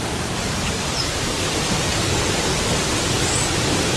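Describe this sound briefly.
Steady rushing of flowing water, loud and even.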